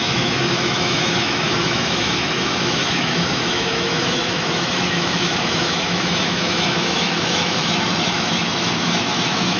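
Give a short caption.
Helicopter engine and rotor running on the ground before take-off, heard from inside the cabin.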